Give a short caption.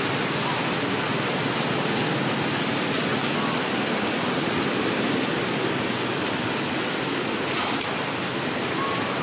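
Steady, even hiss of outdoor ambience.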